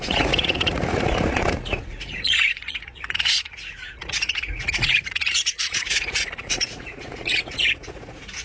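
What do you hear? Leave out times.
A group of budgerigars chattering and squawking: a dense, continuous stream of rapid chirps, clicks and warbles.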